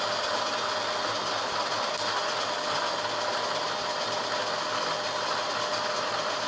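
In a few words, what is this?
machine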